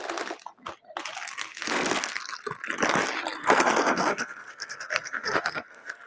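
Plastic chip bag crinkling loudly as it is picked up and handled, in irregular spells for about six seconds. A faint steady high tone runs underneath and is left alone near the end.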